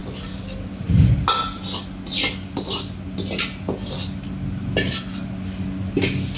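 Metal ladle scraping and knocking against a steel wok as food is scooped out, a string of sharp clinks and scrapes with a dull thump a little over half a second in, over a steady low hum.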